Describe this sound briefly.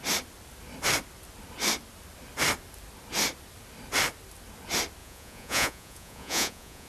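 Rhythmic yogic breathing.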